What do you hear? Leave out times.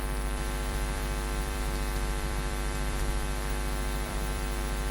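Steady electrical mains hum, one low tone with a stack of evenly spaced overtones, unchanging throughout.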